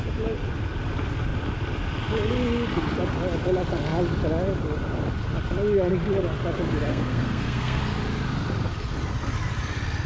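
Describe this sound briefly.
Motorcycle riding at road speed: steady low engine and road rumble with wind buffeting the microphone.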